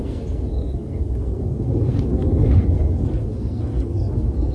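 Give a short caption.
Wind rumbling on the microphone, rising and falling in gusts, with small birds chirping now and then.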